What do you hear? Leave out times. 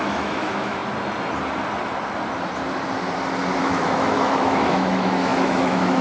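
Road traffic on a highway.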